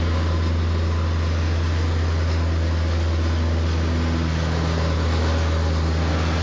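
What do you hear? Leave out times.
Vibratory plate compactor running at full vibration as it is walked over loose sand, compacting it: a loud, steady engine hum with a rattling vibration on top.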